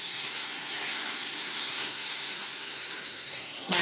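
Steady rush of water along a ship's hull from the bow wave at about 11 knots. Near the end, the R/V Knorr's foghorn starts suddenly: a loud, steady, low horn blast.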